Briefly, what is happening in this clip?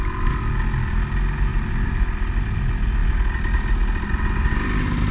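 Two-stroke dirt bike engine running close by, revved up and down in repeated short rises and falls between stretches of lower running, with other dirt bikes' engines nearby.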